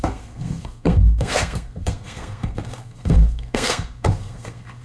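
Sealed cardboard boxes of 2016-17 Panini Excalibur basketball cards being shuffled and set down on a table: two dull thuds about two seconds apart, with lighter tapping and scraping between.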